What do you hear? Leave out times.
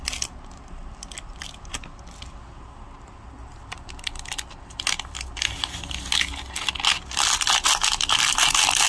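Plastic instant-ramen packaging crinkling and a seasoning packet being torn open, in several rustling bursts.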